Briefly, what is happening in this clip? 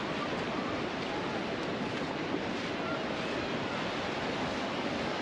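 Small ocean waves breaking and washing over shallow water, a steady rushing surf.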